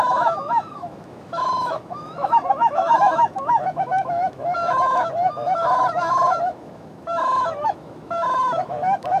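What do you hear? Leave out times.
Flock of Canada geese honking, many birds calling at once in dense overlapping bursts with brief lulls.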